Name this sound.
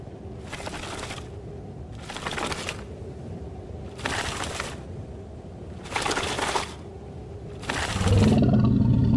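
sound effects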